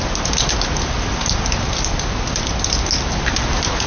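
Irregular light clicks and ticks, a few a second, over a low steady rumble.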